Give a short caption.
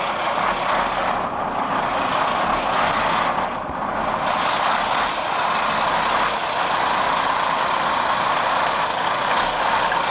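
DAF 95XF 480 truck's straight-six diesel engine running at low revs while the lorry manoeuvres slowly. The sound is a steady, continuous engine note.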